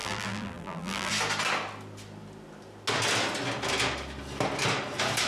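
Metal baking sheet handled and slid onto a wire oven rack: rustling and scraping at first, then a sharp metal clank about three seconds in and a few quick clicks and rattles as the tray is pushed into place. A steady low hum runs underneath.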